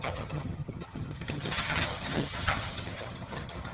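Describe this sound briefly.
Caterpillar backhoe loader's diesel engine running under load while its backhoe bucket tears down a timber-framed building: repeated crashes and cracking of splintering wood and boards.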